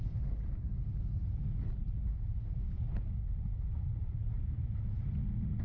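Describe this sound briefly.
Motorboat running at high speed over choppy water, heard as a heavy wind rumble on the boat-mounted camera's microphone, with the hull slapping sharply on the waves several times.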